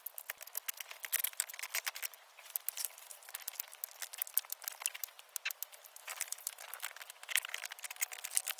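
Indian star tortoises biting and tearing chopped lettuce leaves: a faint, irregular run of crisp crunching and crinkling clicks.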